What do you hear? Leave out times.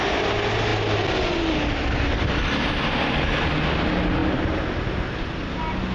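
Fire-service vehicles driving past one after another: a Renault Mascott light rescue truck towing a boat on a trailer goes by close.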